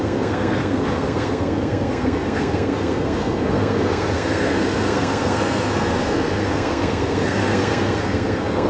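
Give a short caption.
Steady mechanical hum and hiss of a large workshop's ventilation.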